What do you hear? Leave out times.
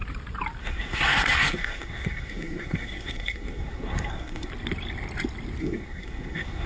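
Muffled underwater noise through a camera's waterproof housing.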